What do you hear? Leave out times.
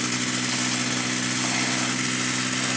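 Powered paraglider trike's engine idling steadily at an even pitch.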